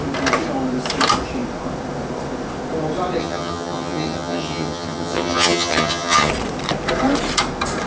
Paying Anders, in Norway, in aim to buy a binaural microphone ;-) In first, you can hear my bank extracts. People are entering and doing the same near me. After, you can here me doing the payment. This sound is very common here in Belgium because banks are clearly unfriendly and we have to do everything by ourselves.
Court-St.-Étienne, Belgium, 9 October 2015